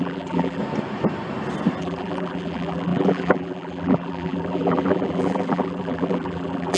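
CSX diesel locomotives rumbling across a steel girder railroad bridge, with scattered knocks and clanks from the wheels and bridge, and a sharp burst of hiss near the end.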